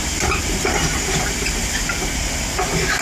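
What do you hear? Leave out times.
Wood fire burning in a cook stove's firebox, a steady hiss with a few sharp cracks.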